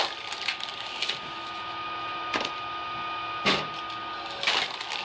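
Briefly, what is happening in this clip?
Screw log splitter driven by a 7.5 kW low-speed electric motor, running with a steady hum while its threaded cone bores into logs.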